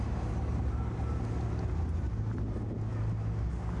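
Loud, steady low rumble of a motor vehicle.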